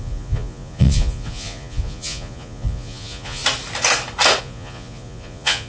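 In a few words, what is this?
footsteps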